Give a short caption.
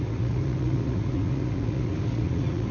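Steady low background hum, with no calls or other events.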